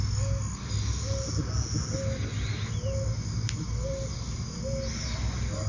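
Outdoor chorus of crickets and other insects: a steady high trill, with a short low note repeating about once a second. A single sharp click comes near the middle.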